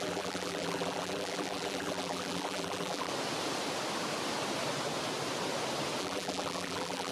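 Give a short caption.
Small waterfall cascading over rock ledges into a pool: a steady, unbroken rush of water.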